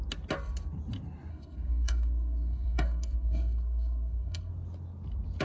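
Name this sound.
torque wrench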